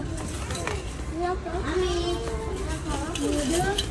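Background chatter of children's and adults' voices with no clear words, fairly quiet.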